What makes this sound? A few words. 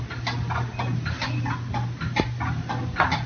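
model train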